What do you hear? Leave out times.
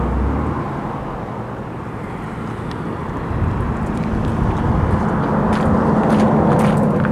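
Passing road traffic.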